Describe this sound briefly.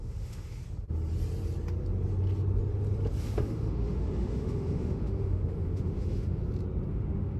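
Car driving, heard from inside the cabin: a steady low rumble of engine and tyres.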